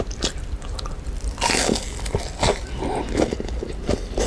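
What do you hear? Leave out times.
Close-miked eating: a person biting and chewing crunchy food, a steady, irregular run of crisp crunches.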